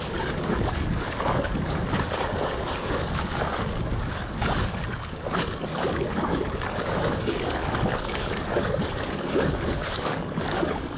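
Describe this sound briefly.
Choppy sea water sloshing and splashing right at the microphone as the camera rides the surface, with wind buffeting the mic.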